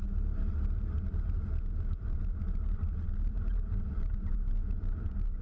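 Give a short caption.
An open-top off-road vehicle driving along a dirt road: its engine runs steadily, with a heavy low rumble beneath it and the tyres rolling on dirt and gravel, picked up by a camera mounted on the outside of the vehicle.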